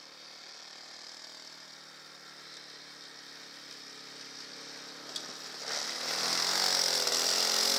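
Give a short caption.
Leshy 2x2M two-wheel-drive motorcycle's small engine revving as it rides through deep snow.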